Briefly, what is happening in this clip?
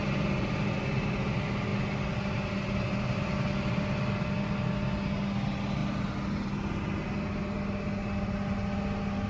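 John Deere self-propelled sprayer running as it drives through a cotton field, heard inside its cab: a steady engine drone with a strong low hum.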